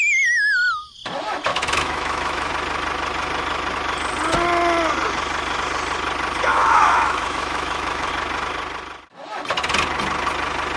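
A wavering whistle that slides steadily downward for about two seconds, then a tractor engine running steadily, with a brief drop-out about nine seconds in.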